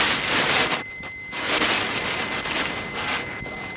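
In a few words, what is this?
plastic bag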